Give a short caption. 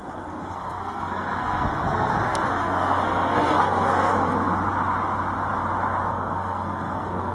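Boeing 737-800's CFM56 jet engines running as the airliner moves along the airfield.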